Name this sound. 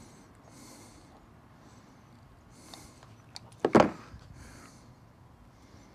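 breathing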